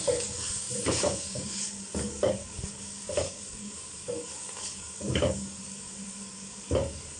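A silicone spatula stirring and scraping shrimp and crab sticks around a stainless steel pot in irregular strokes, over a steady sizzle of food frying in ghee. Two louder scrapes come about five and six and a half seconds in.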